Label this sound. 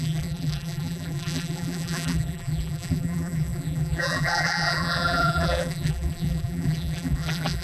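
rooster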